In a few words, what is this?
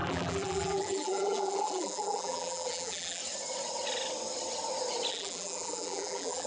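insects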